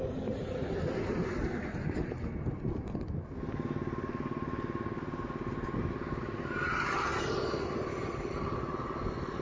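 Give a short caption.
Wind and traffic noise while riding a bicycle along a highway.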